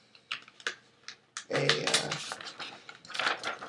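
Sheets of printer paper rustling and flapping as they are handled and waved, with scattered small clicks and crinkles. About two seconds in there is a short low hum-like vocal sound.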